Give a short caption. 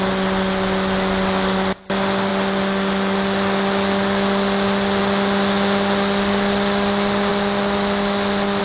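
Electric motor and propeller of a Sweepwings Flinch FPV flying wing humming at a nearly steady pitch in flight, with air rushing past.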